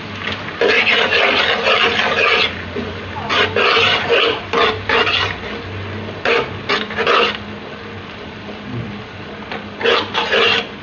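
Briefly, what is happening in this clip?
Egg, chopped onions and green chillies frying in hot oil in a pan, sizzling while they are stirred and scraped around the pan in bursts of strokes.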